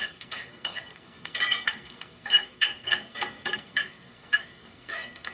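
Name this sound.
spoon stirring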